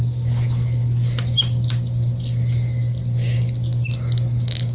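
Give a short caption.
Capuchin monkey gnawing and chewing on a small lid: soft scattered clicks and crackles.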